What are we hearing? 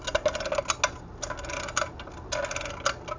Sound effects > Objects / House appliances
CLOCKMech-Blue Snowball Microphone, MCU Windup, Wind Nicholas Judy TDC
A wind-up alarm clock winding.
Blue-brand, Blue-Snowball, alarm, wind, wind-up, clock